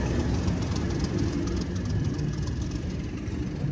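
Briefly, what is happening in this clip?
Class 37 diesel locomotive 37425's English Electric engine running under load as the train passes and draws away, the sound slowly fading.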